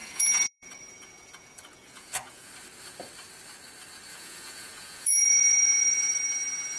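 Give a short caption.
A Roman striking clock's bell being struck in groups: two blows, two blows, three blows.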